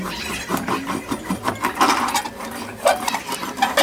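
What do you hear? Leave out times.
Handwheel-driven screw lift of a steel stand's retractable casters being cranked: a run of quick metallic clicks and rattles as the wheel and threaded rod turn.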